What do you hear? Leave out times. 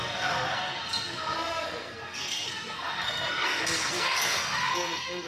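Basketball game in an echoing gym: the ball bouncing on the hardwood floor while players and spectators shout indistinctly.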